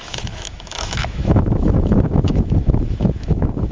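Wind buffeting a handheld camera's microphone, with rustling from the camera being moved. It grows louder and rougher about one and a half seconds in.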